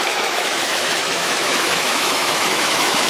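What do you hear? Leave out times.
Waterfall pouring into a shallow pool: a loud, steady rush of falling water.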